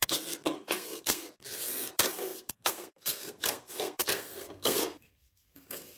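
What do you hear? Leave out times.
Cordless impact driver hammering in short bursts as it backs bolts out of a Massey Harris tractor's sheet-metal frame.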